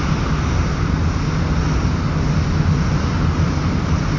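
Steady machinery running noise with a strong low hum under an even hiss, unbroken throughout.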